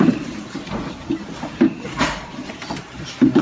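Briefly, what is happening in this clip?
Crowded small room: scattered knocks and clicks as people shift and move about.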